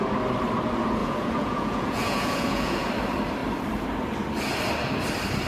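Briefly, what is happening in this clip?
Electric commuter train at a station platform.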